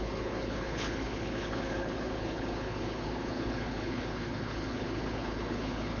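Steady mechanical hum with a low rumble, with one faint click about half a second in.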